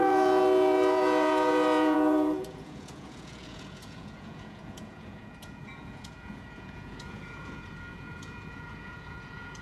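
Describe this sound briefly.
Union Pacific diesel locomotive running light past at close range, its engine and wheels rumbling.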